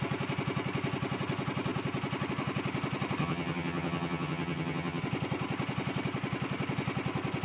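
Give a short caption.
Small engine of a motorized outrigger canoe (bangka) running steadily at constant speed, a fast even putter with no change in pace.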